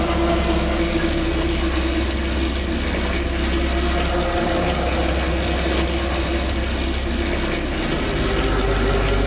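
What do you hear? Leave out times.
Water running hard from a bathroom tap as a steady rushing hiss, with a low hum underneath.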